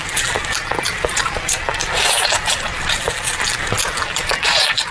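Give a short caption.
Close-up mouth sounds of eating braised pork with its fatty skin: wet smacking and chewing, with irregular sharp clicks and short squelches.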